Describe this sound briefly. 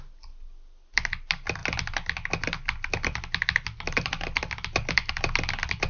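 Typing on a CIY68 mechanical keyboard fitted with LEOBOG Juggle v2 tactile switches, factory-lubed with POM housings: a fast, dense run of keystroke clicks.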